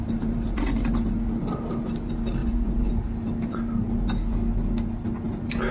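Metal fork prodding and scraping through the crisp grilled top of corned beef hash in a glass baking dish: scattered faint clicks and ticks. A faint steady hum sits underneath.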